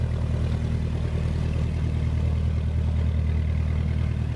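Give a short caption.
A de Havilland Tiger Moth's four-cylinder inverted piston engine running with the propeller turning, its pitch rising and falling with the throttle.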